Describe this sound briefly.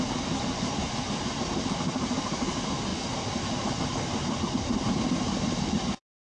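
A freight train of empty open box wagons rolling past, a steady rumble of wheels on the rails.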